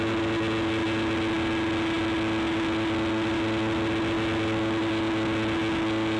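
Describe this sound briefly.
Electric motor and pusher propeller of a Stryker F27C RC flying wing, heard close up from a camera strapped to the airframe: a loud, steady whine over rushing wind.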